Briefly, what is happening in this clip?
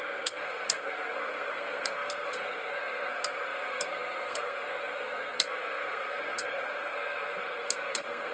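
CPI CP300 CB radio's receiver hissing steadily through its speaker on a quiet band with no stations heard.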